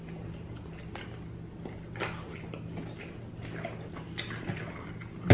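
Close-miked eating of Flamin' Hot Cheeto–crusted rotisserie chicken: chewing with scattered mouth smacks and crunches over a faint steady hum. A louder sharp smack or crunch comes near the end.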